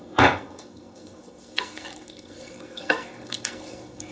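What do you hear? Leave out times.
Chicken stock poured into a Dutch oven and stirred with a wooden spoon: liquid sloshing.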